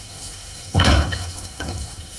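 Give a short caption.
A tablespoon of butter sizzling as it melts and foams in a non-stick pan, a steady soft hiss.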